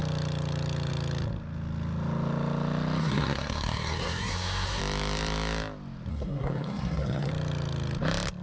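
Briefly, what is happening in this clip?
Mercedes SLK55 AMG's 5.5-litre V8 through a custom valved stainless-steel exhaust, heard at the tailpipes under hard driving.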